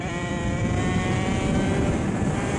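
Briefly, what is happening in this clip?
Motorcycle engine at racing speed, heard from on board with wind rushing past.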